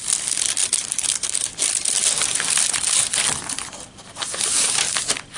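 A glassine paper bag and journal pages crinkling and rustling as they are handled, a dense run of crackles with a short lull about two-thirds through.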